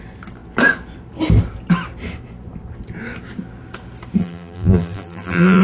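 A man coughing and spluttering in short, scattered coughs, with a strained, drawn-out groan near the end. He is reacting to the burn of a tequila shot laced with extremely hot sauce.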